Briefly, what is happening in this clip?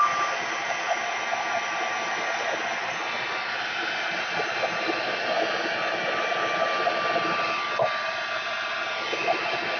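Handheld heat gun blowing steadily, drying freshly brushed-on gel medium.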